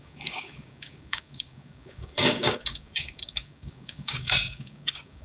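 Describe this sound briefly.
Scissors cutting plastic drinking straws: a series of sharp clicks and snips.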